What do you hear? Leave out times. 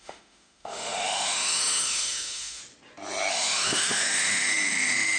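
Small rotary tool with a cut-off disc running and cutting into a thin plexiglass box, in two runs.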